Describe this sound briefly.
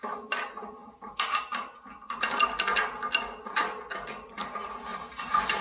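Steel square tubing and channel being handled and fitted together by hand: repeated metal clanks, knocks and scrapes, with short ringing after some of the knocks.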